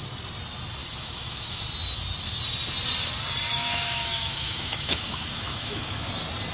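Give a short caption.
Motor and propeller of a radio-controlled model airplane whining in flight.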